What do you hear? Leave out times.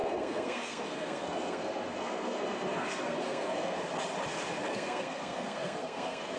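Steady running noise of a moving passenger train heard from inside the carriage, an even rumble with a few faint clicks scattered through it.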